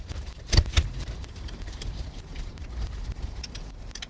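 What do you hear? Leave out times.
Scattered metallic clicks and knocks from a Nissin brake caliper's halves being put together and its joining bolts fitted and turned by hand with a hand tool.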